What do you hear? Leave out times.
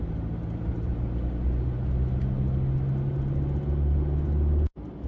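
Road noise heard from inside a moving car on a highway: a steady low rumble of engine and tyres. The engine hum grows louder.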